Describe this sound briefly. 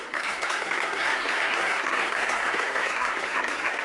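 Assembly members applauding.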